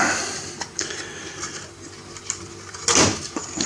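Handling noise from the metal chassis and circuit boards of a test instrument being taken apart: a sharp click about a second in, a few faint taps, then a louder scrape and clatter near the end as the relay module is swung up.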